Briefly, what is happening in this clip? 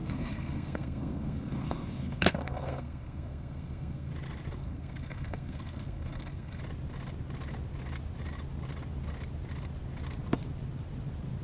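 Marker pen drawing on a paper disc: light scratchy strokes and small taps of the tip as lines and short dash marks are drawn.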